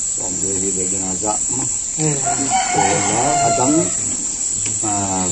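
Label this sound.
rooster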